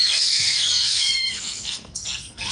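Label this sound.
parrot chicks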